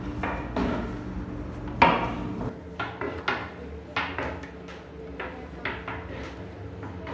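Long, thin wooden rolling pin (oklava) knocking and rolling on a floured table as a sheet of baklava dough is rolled out by hand. Irregular soft taps, the loudest about two seconds in, then a quicker run of light taps.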